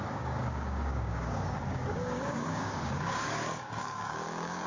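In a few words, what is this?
car engine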